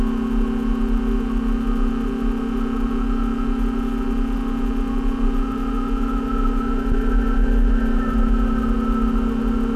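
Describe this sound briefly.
A steady low drone with a stack of overtones, and fainter higher tones that waver and drift over it.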